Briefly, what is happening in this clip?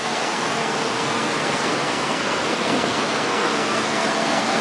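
A fire truck's engine running steadily with its pump engaged, under a steady rush of noise.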